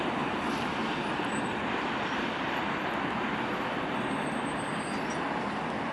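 Freight cars rolling past on steel wheels: a steady rumbling rush of wheels on rail that eases slightly toward the end.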